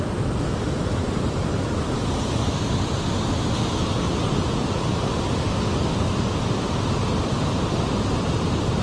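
Steady rush of water pouring over a low dam spillway into the river, heard up close.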